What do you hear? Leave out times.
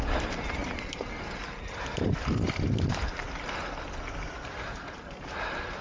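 Electric mountain bike rolling fast downhill on a dirt and leaf-litter trail: continuous tyre noise with small knocks and clicks from the bike.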